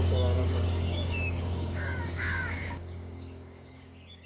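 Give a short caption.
Several birds chirping and calling over a steady low hum.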